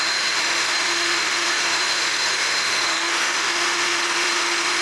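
Handheld cordless drill running at a steady speed with a constant whine, its 3/32 bit drilling into the center of a carburetor's air/fuel mixture screw.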